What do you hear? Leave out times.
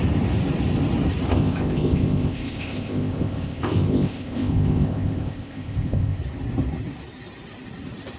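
Loud, steady rumble of a passenger train's wheels running on the rails across a steel truss river bridge, heard from inside the train.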